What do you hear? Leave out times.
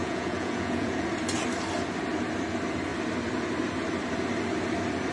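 A steady mechanical hum, with a few light clicks of a metal spatula against a steel wok as thick chili chicken sauce is stirred.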